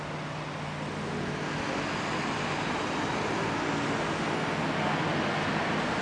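City street ambience: a steady wash of road traffic noise, growing louder about a second in.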